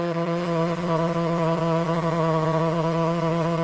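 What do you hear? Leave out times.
Two-stroke chainsaw with a 36-inch bar and full-chisel chain running at high revs, cutting through a green hardwood log. The engine note holds steady.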